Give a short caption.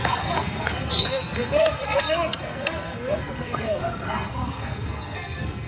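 Basketball court sounds: sneakers squeaking on the hardwood floor in many short chirps and a basketball bouncing, over the chatter of spectators in the gym.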